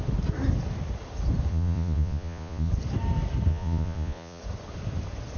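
Wind buffeting the microphone in uneven gusts, a low rumble that swells and drops.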